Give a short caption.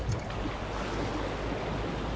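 Sea waves washing and splashing against the rocks of a breakwater, with wind buffeting the microphone.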